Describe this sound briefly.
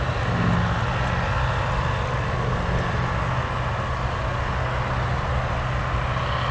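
Steady low rumble of road traffic with an engine-like hum underneath, unbroken throughout.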